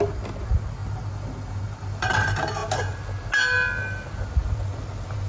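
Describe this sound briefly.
Stainless steel pot lid clinking as it is lifted off a pot on the stove.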